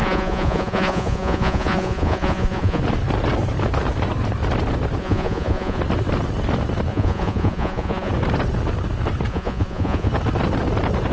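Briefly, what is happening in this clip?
Wind noise on the microphone of a moving Triumph 900cc motorcycle, over a steady low rumble from its engine and road at a constant cruising speed.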